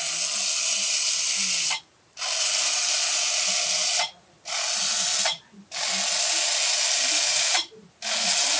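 Bee-Bot floor robot's small geared motors whirring as it carries out a programmed route step by step, with a short pause between moves: two forward steps of about two seconds each, a shorter turn on the spot of about a second, then two more forward steps.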